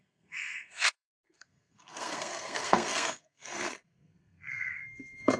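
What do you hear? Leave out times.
Crows cawing several times, among scattered sharp clicks and knocks.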